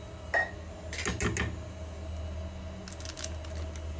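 A few short clicks and scrapes of a measuring spoon and a mesh sieve being handled while sifting baking ingredients, in small groups about half a second in, just after a second and around three seconds, over a low steady hum.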